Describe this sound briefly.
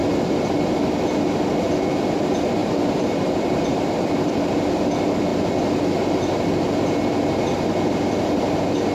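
Inside a 2014 NovaBus LFS hybrid-electric city bus under way: its Cummins ISL9 diesel and Allison EP40 hybrid drive give a steady hum and cabin rattle with a faint high whine.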